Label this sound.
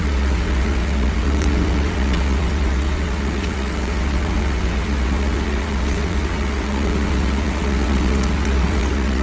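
machine hum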